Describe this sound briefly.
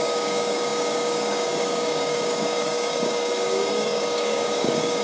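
Electric hot-air charcoal lighter running steadily, a fan whine with a rush of air, blowing into lump charcoal to light it.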